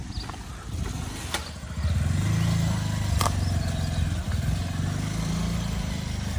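Motorcycle engine running at low revs as the bike rides over rocky ground. It gets louder about one and a half seconds in, and its note rises and falls with the throttle. A single sharp click comes near the middle.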